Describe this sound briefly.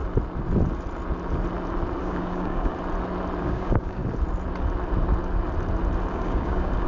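A vehicle's engine running at a steady speed under a low rumble, with a few knocks and jolts along the way.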